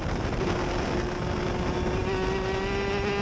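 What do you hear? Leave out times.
Superkart's two-stroke engine at racing speed, its pitch climbing through each gear with a short break at every upshift.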